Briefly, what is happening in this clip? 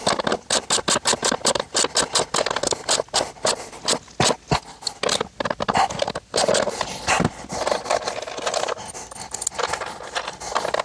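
Hand ratchet clicking in quick runs of strokes, broken by short pauses, with clinks and scrapes of metal tools and hardware. The ratchet is turning a nutsert install bolt to compress nutserts into the sheet metal.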